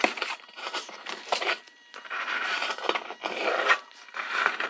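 Short, irregular scraping and rasping strokes with a few small clicks, from hand work on a pressed-paper grill mock-up taped to the car's nose.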